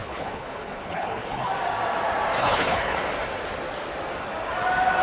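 Steady background murmur of a large exhibition hall, with faint distant voices that swell a little one and a half to three and a half seconds in.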